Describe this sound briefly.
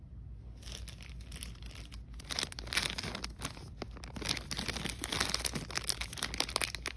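A plastic wrapper crinkled and torn by hand, dense and crackly through most of the first two-thirds.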